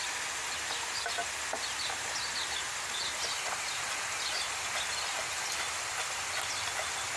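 Chef's knife chopping fresh parsley on a wooden cutting board: faint, light knocks of the blade on the board over a steady outdoor background hiss.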